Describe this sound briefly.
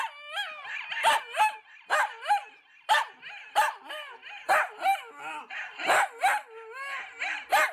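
Small dog barking and yelping rapidly into a microphone, some calls gliding up and down like short howls, heard through an echo effect.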